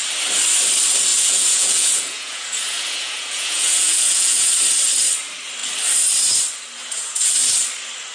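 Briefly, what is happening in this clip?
Handheld electric stone cutter with a diamond blade dry-cutting a granite strip.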